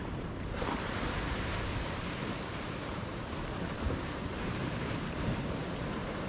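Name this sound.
sea waves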